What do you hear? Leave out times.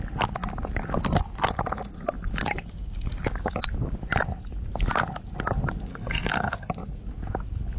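Sea water sloshing and slapping against a kayak's hull, with irregular sharp knocks and splashes.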